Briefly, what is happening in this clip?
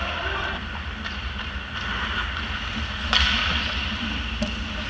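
Ice hockey play heard from behind the goal: skate blades scraping the ice, with sharp clacks of sticks and puck.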